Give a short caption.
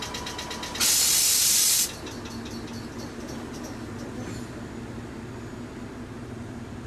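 Oigawa Railway ED90 Abt-rack electric locomotive standing with its onboard machinery running: a fast, even clatter with a steady high whine.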